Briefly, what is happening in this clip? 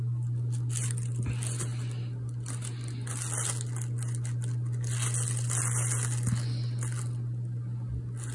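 Honeycomb kraft paper packing wrap crinkling and tearing in irregular rustles as a cat paws and noses at it.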